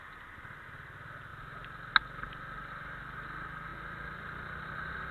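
Steady low background noise with a faint hum, and a single sharp click about two seconds in.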